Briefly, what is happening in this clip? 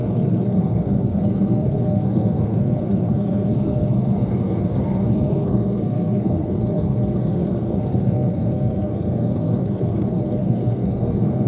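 ET2M electric multiple unit running along the line, heard from inside the passenger car: a steady low rumble of wheels and running gear on the rails, with a constant electrical hum over it.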